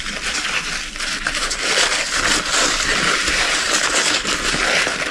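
Paper towel rustling and crinkling as it is rubbed over the body of a Favero Assioma power-meter pedal to wipe it clean. It makes a continuous scratchy rustle scattered with small crackles.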